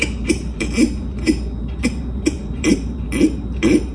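Liquid chlorophyll drops falling from a glass dropper into a plastic bottle of water, a short plink about twice a second.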